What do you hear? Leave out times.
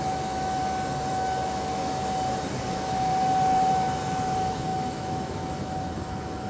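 Boeing 717's auxiliary power unit running: a steady turbine whine with a high whistle over a rushing hum.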